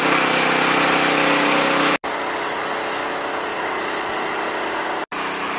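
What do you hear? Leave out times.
An engine running steadily at constant speed, with a steady hum of several tones.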